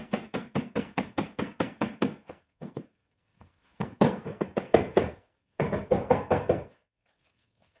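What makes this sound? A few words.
floor plank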